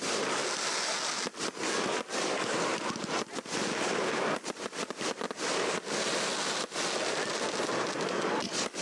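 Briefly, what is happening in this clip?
Firework batteries firing in quick succession: a dense run of launch thumps and bursting reports over continuous crackling.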